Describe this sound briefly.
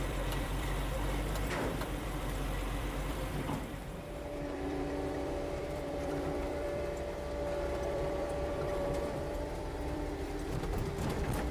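Heavy diesel construction machinery running steadily.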